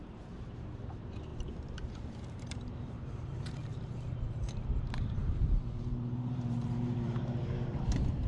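A steady low motor hum that grows louder in the second half, with scattered light clicks and knocks as a crappie is reeled in on a spinning outfit and unhooked in the boat.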